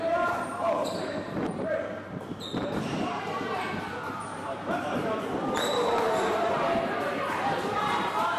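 Dodgeballs bouncing and thudding on a wooden sports-hall floor amid constant indistinct shouts and calls from players, echoing in the large hall. A few short high squeaks, typical of sneakers on the court, come through.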